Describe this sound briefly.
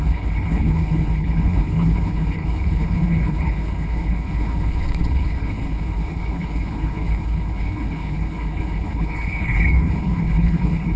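Drag race car's engine idling with a steady low rumble.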